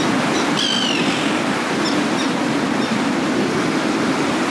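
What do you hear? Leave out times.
Small Black Sea waves breaking and washing up the beach in a steady surf wash that swells and eases.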